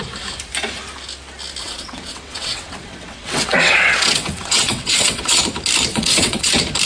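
Socket ratchet clicking in quick, even strokes, about three a second, as a 14 mm brake caliper bolt is backed out. The clicking starts about three and a half seconds in; before that there are only a few faint knocks of tool on metal.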